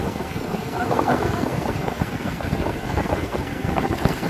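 Wind rumbling on the microphone over the sound of sea surf, with faint voices in the background.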